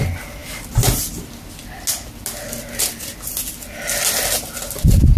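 Clear plastic shrink wrap being torn and peeled off a hardcover album, in short crinkling rips. A louder low thump comes about five seconds in.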